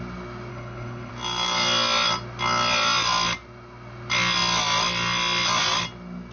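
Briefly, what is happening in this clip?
Oregon 410-120 bench chain grinder's motor humming steadily while the grinding wheel is brought down onto the chainsaw chain's cutters.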